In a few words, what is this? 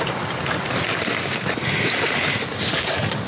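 eating and rustling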